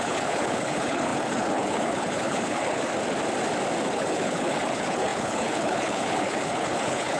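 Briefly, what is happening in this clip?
Boeing B-29 Superfortress's Wright R-3350 radial engines running at idle just after start-up, a loud, steady drone.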